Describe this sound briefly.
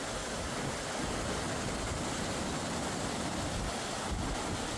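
A small mountain stream cascading over boulders: a steady rush of falling water, with some irregular wind rumble on the microphone.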